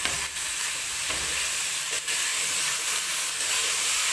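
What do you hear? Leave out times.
Chopped onion, tomato, ginger and green chillies sizzling in hot oil in a metal kadhai while a metal spatula stirs them, now and then scraping and clicking against the pan.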